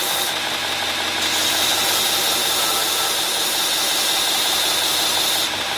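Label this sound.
power tools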